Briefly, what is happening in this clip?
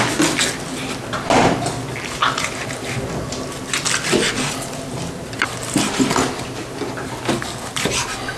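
Chef's knife slicing through a raw deer heart on a wooden cutting board.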